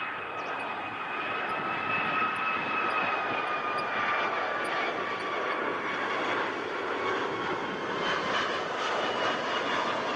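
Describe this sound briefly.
Rolls-Royce RB211 jet engines of a Boeing 757 on final approach: a steady rumble with a two-toned whine that drifts slightly in pitch, growing louder as the airliner nears.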